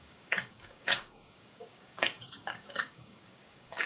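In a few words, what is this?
playing cards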